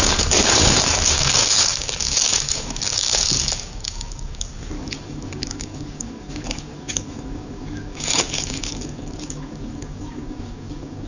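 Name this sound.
plastic bag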